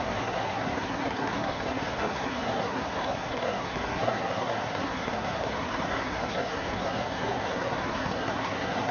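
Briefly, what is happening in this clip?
An ambulance engine idling steadily.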